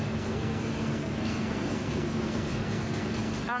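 A loud, steady low rumble with a constant hum under it, cut off abruptly near the end by a voice.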